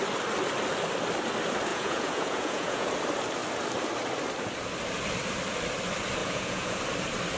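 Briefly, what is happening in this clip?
Mountain stream cascading over boulders: a steady rush of water.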